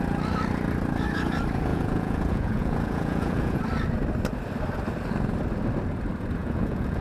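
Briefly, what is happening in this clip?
Go-kart engine running under throttle around the track, its pitch rising and falling through the corners.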